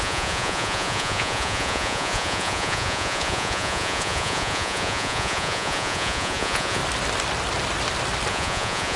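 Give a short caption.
Steady, even rainfall, with single drops ticking out here and there above the constant patter.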